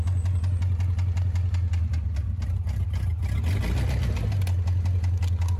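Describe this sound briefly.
A 5.7 HEMI V8 idles with a rapid, steady knock throughout. The knock is the sign of the damage done when the engine hydrolocked on water: a broken connecting rod and a hole in the block.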